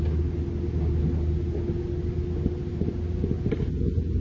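Caterpillar mini excavator's diesel engine running steadily with a low rumble and a held tone, as its bucket dumps soil and broken rock into a dump truck's bed. A handful of short knocks come in a cluster past the middle.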